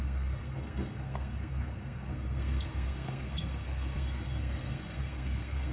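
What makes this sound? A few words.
frying pan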